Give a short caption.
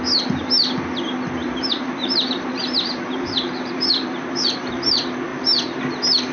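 Newly hatched chicks peeping.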